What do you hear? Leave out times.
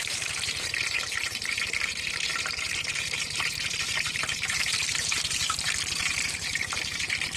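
Meatballs deep-frying in hot oil in an aluminium wok: dense, steady sizzling and crackling of the oil.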